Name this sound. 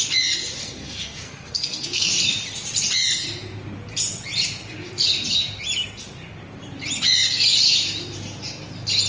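budgerigar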